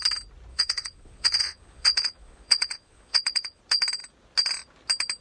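Three empty glass bottles worn on the fingers of one hand clinked together in a steady rhythm: about nine ringing clinks, one every two-thirds of a second, each a quick double or triple tap.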